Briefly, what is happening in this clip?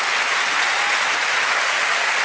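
Concert-hall audience applauding.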